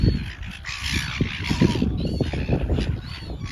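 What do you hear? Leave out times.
A flock of gulls calling over one another in short, harsh squawks as they squabble over food, over a low, gusty rumble.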